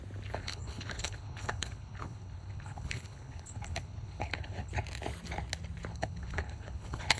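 A bulldog chewing an air-dried, hairy cow ear, the cartilage crunching in an uneven run of sharp crunches, with one louder crunch near the end.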